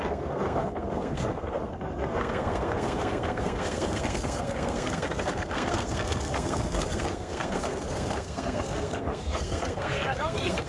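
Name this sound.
wind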